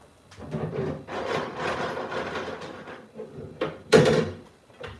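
Things being moved about inside an open side-by-side refrigerator, rustling and clattering for a few seconds, then two sharp knocks about a second apart near the end.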